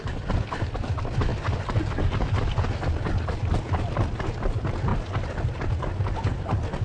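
Footsteps of a crowd of marathon runners on the road, many quick overlapping footfalls, over a steady low rumble.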